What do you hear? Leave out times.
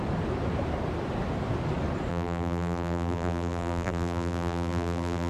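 A river rushing steadily, a continuous loud hiss of moving water.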